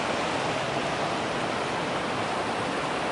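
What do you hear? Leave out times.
Shallow river flowing over a bed of rounded cobbles and riffles: a steady rush of running water.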